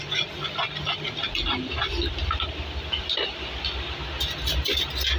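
Metal fork clinking and scraping against a ceramic bowl while mixing egg and flour into tempura batter, in irregular taps with a cluster of louder clinks about four and a half seconds in. A low steady hum runs underneath.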